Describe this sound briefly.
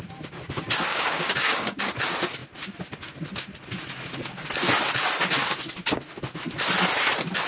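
Steam-generator iron puffing steam while clothes are pressed.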